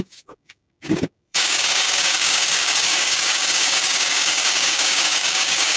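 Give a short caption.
A few short strokes of resin being rubbed by hand on sandpaper.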